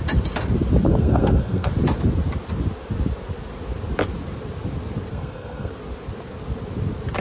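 Honeybees buzzing around an opened-up hive after smoking. Several sharp clicks come as the metal hive lid and strap are handled with a hive tool, the loudest about halfway through.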